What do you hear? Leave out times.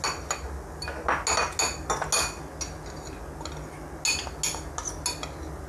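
Metal spoon clinking and scraping against a bowl and plate in irregular sharp clicks.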